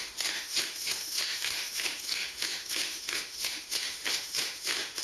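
Hand-twisted pepper mill grinding peppercorns: a quick, even run of dry crunching clicks, about five or six a second.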